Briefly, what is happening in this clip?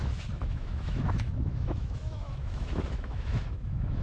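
Wind rushing over the microphone during a fast ski descent, a heavy steady rumble.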